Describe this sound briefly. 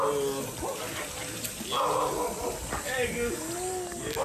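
Indistinct, high-pitched voices of people playing in a swimming pool, a young child's among them.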